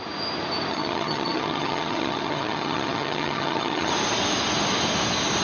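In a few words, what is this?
train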